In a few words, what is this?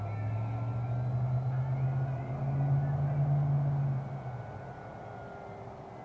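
RC airplane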